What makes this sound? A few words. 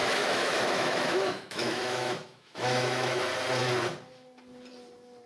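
blender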